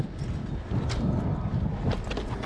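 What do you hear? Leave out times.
A BMX bike ridden on a concrete skatepark: tyres rumbling over the concrete, the rear hub ratcheting and the bike's parts rattling, with sharp knocks.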